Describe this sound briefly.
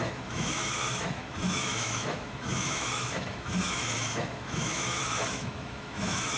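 Ricoh direct-to-garment printer printing on a shirt.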